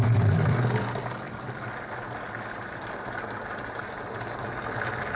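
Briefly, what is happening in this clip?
Hot water, at about 80 °C, pouring from the stainless-steel tap of a distillation boiler into a plastic barrel.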